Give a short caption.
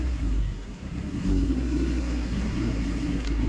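Volkswagen Polo 16V's four-cylinder petrol engine running at low revs while the car creeps forward, its pitch stepping up and down several times with the throttle.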